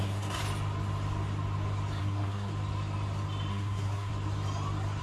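Hot air rework station running: a steady low hum from its blower as the hot air nozzle is held over a phone's charging-port board to heat the solder.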